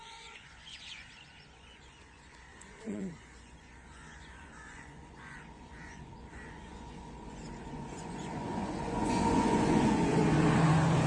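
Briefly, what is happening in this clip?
Express passenger train passing through a station at speed. Birds chirp over a quiet, growing rumble.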